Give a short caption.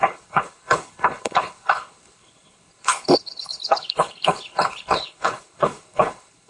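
Hammer driving nails into wooden boards.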